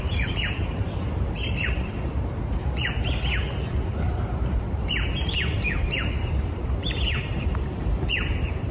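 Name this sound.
bird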